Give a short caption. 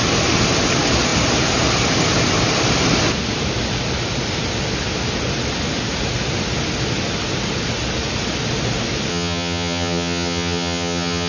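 Rushing water of a mountain stream and small rocky waterfall, a steady loud hiss.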